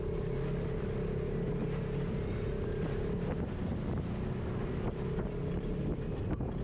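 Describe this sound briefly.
Side-by-side UTV engine running steadily while driving along a dirt trail.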